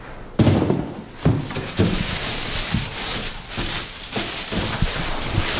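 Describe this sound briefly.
Plastic shipping bag crinkling and rustling as a carpeted storage panel is pulled out of it.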